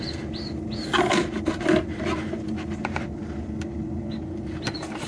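Plastic chick waterer base being screwed onto its jar: a few sharp plastic clicks and knocks about a second in and again about two seconds in, over a steady low hum. Faint high chick peeps in the first second.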